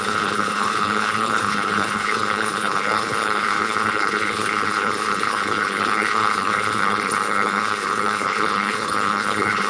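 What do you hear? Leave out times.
Go GX5-r nitro engine in an RC buggy idling steadily on 20% nitro fuel.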